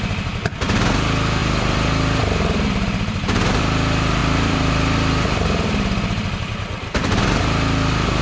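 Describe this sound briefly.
Briggs & Stratton engine of a riding lawn mower running, its pitch sagging and recovering several times.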